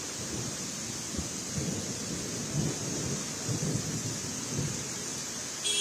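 Heavy rain pouring down in a steady hiss, with irregular low rumbles swelling about once a second. A brief high-pitched tone sounds near the end.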